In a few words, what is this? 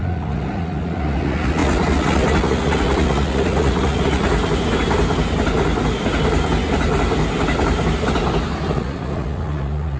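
electric train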